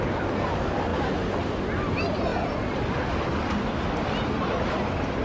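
Surf washing up the shore in a steady rush, mixed with the chatter and scattered calls of a large beach crowd.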